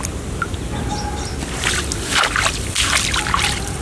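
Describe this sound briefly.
Shallow water splashing and sloshing in short, scattered bursts with quieter stretches between.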